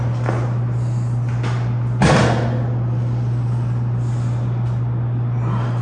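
Weight-stack plates of a cable lat-pulldown machine clanking, twice and about four seconds apart, the first louder, as the stack is let back down between reps. A steady low hum runs underneath.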